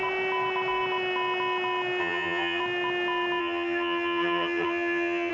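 A Spanish football commentator's drawn-out 'gol' cry for a goal: one long held note that sags slightly in pitch, over stadium crowd noise. A high beep pulses on and off beneath it until about four and a half seconds in.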